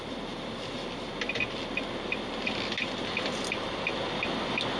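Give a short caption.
Inside a moving car, engine and road noise rise steadily as it gathers speed.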